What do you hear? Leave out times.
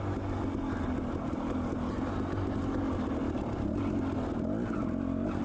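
Dirt bike engine running under way, its revs rising and falling again and again as the throttle is worked.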